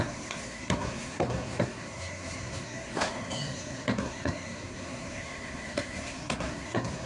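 Heavy butcher's cleaver chopping goat meat on a wooden log chopping block: about a dozen sharp, irregularly spaced chops, some in quick pairs.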